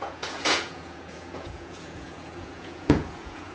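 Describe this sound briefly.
Water droplets running down a hot earthenware pot on a portable gas stove, sizzling away in a series of short hisses and crackles, the sign that the steamed egg inside is done.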